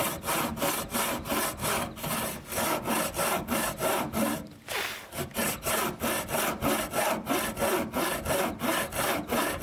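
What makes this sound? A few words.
hand saw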